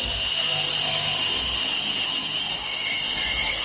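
Electric wall chaser running under load, its blades cutting a groove into a wall: a loud, steady high whine over grinding noise.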